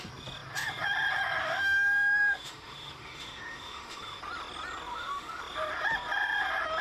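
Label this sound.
rooster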